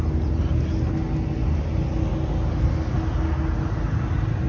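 Steady low engine drone with a constant hum, from a running engine not in view, over outdoor background noise.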